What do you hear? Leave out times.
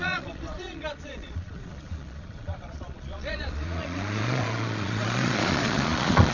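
Suzuki Jimny's petrol engine revving hard under load as it pushes through a muddy water ditch, with water and mud splashing.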